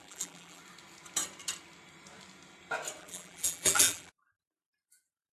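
Steel bowl being lifted out of an aluminium kadai of chicken with a steel utensil, metal knocking and clinking on metal: a few light clinks, then a louder clatter about three to four seconds in, before the sound cuts off abruptly.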